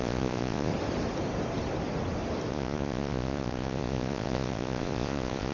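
Ocean surf breaking and washing on the shore, a steady unbroken noise.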